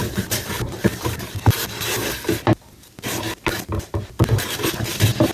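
Hand bench plane pushed along a soft maple board, its iron scraping off shavings in a run of separate strokes with a short pause about two and a half seconds in.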